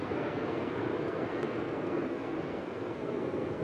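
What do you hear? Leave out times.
Jet engines of a four-engine widebody airliner climbing out after takeoff: a steady, dense rumbling roar.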